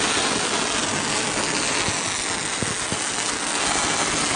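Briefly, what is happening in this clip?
Automatic pipe-and-flange welding line's arc-welding torches running continuously, a steady spattering hiss with a faint low hum underneath.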